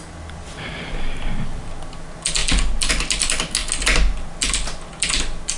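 Typing on a computer keyboard: runs of quick keystrokes, starting about two seconds in after a quiet start.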